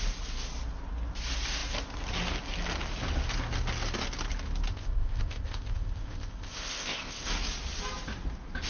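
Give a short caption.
Plastic bags, paper and packaged goods rustling and crinkling in irregular bursts as hands rummage through trash in a metal dumpster, with a few sharp clicks and a low rumble underneath.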